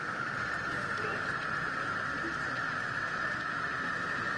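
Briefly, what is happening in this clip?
A model British Rail Class 56 diesel locomotive running slowly along the layout, giving a steady high whine that drifts slowly down in pitch.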